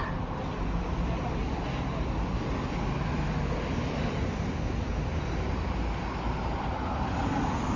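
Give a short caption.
Steady city street traffic: the continuous noise of cars and other vehicles running along a busy avenue, heavy in the low end.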